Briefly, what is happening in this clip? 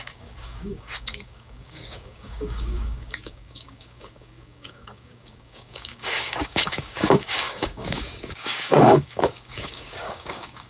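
People chewing and biting into chicken rolls, with crunching and rustling of the foil wrapping.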